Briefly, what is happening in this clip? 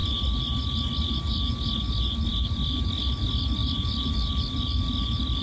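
Night chorus of insects: a high, pulsing trill that keeps on steadily, with a thin steady tone beneath it and a low background rumble.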